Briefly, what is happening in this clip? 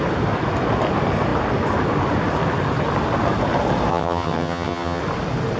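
Steady outdoor rush of noise: city street traffic mixed with wind on the microphone.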